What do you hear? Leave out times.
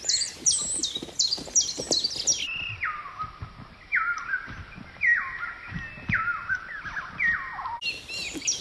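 Songbirds singing in runs of repeated, quickly falling chirps, over irregular dull thuds of a horse's hooves cantering on soft turf.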